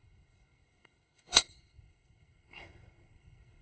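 A golf driver striking the ball off the tee: one sharp crack about one and a half seconds in, with a brief high ring after it.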